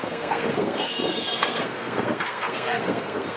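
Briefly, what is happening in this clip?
Diesel engines of Hitachi Zaxis 200 hydraulic excavators and dump trucks running steadily under load while the excavators load the trucks, with a continuous clatter of soil and rock dropping into the steel truck beds.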